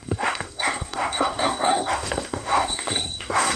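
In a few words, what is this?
dog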